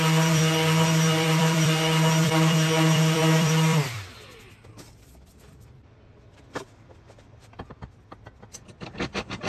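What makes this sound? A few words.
power sander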